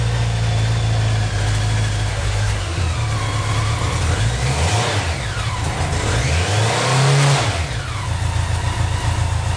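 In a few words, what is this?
motorcycle engine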